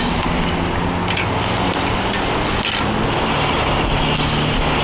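Road traffic: a vehicle engine running with a steady low hum as cars pass, with a few short clicks.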